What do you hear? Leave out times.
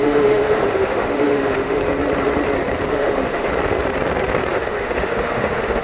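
Can-Am X3 Turbo R side-by-side's turbocharged three-cylinder engine running under way, its note rising and falling with the throttle.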